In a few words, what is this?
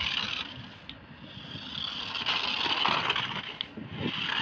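RC car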